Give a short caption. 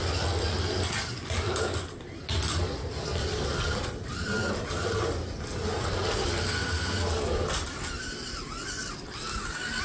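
Small DC gear motors of an Arduino RC car whirring in runs as the car drives about on a hard floor.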